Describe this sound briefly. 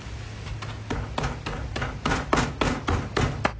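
Thick raw bone-in ribeye steak dabbed edge-down again and again onto a cutting board spread with seasoning, coating its sides in the rub.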